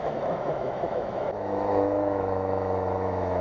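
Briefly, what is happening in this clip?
Engines of several off-road 4x4s, including a GAZ-66 truck and a lifted Jeep Cherokee, running under load and revving as they crawl through snow and mud, one after another.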